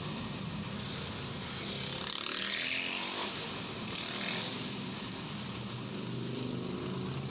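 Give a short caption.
A convoy of motorcycles riding past one after another inside a road tunnel, their engines running in a continuous loud drone.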